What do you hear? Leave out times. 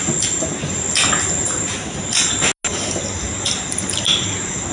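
A person eating rice by hand: chewing and lip smacking, with fingers working the rice on a steel plate, heard as scattered short wet smacks and clicks.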